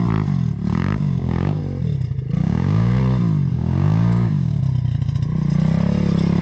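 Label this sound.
ATV engine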